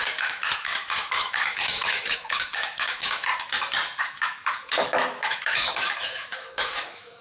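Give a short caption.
Metal spoon beating raw eggs in a ceramic bowl.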